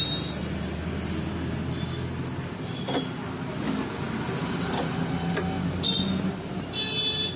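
Steady low rumble of road traffic in the background, with brief high toots and a few sharp clicks.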